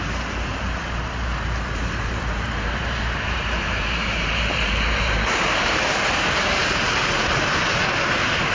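Wind rushing over the microphone with a steady low hum of vehicles behind it; about five and a half seconds in, the rushing hiss jumps abruptly louder.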